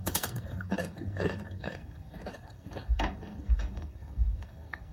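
A boy chewing a Tostitos tortilla chip dipped in salsa con queso: faint, irregular crunches of the chip breaking between his teeth.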